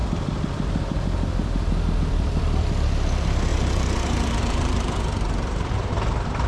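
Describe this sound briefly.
Vintage tractors and a pickup driving past on a road: a steady low engine chug throughout.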